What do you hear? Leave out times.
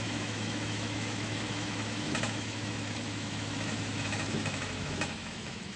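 Engine and road noise of a moving vehicle heard from inside the cabin: a steady low hum under an even rumble.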